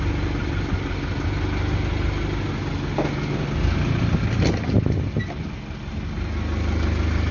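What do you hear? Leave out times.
Crane truck's engine running steadily, with a few sharp metallic knocks.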